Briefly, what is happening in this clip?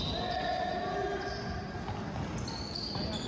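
A basketball being dribbled on a hardwood gym floor, with short high shoe squeaks and players' shouts, all echoing in a large indoor hall.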